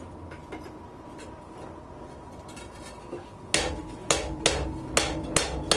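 Hand hammer striking a steel plate held in tongs, driving it down into the slot of a hot half-inch square bar on the anvil. About eight sharp blows, roughly two a second, begin about three and a half seconds in after a quiet stretch.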